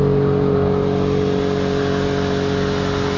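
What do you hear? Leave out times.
Mitsubishi Pajero's 3.0 V6 engine held at high, steady revs through its automatic gearbox as the 4x4 churns through deep mud with its wheels spinning.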